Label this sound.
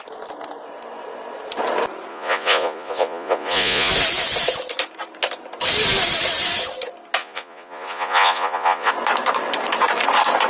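table saw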